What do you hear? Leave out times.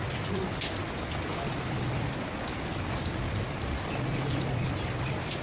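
Steady rain falling on trees and leaves, an even hiss.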